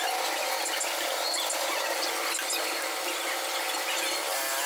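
Scraping and rubbing on plastic with several sharp clicks as a hot soldering-iron tip works a small hole through a black plastic project box, and the box is handled.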